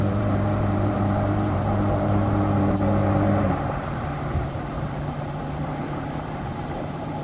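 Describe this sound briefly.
Pontoon dive boat's motor running with a steady low hum.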